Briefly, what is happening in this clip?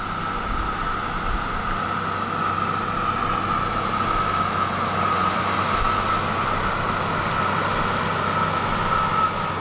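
LiuGong B160C crawler bulldozer working, its diesel engine running steadily under load while it pushes mud, with a continuous high-pitched whine over the engine drone.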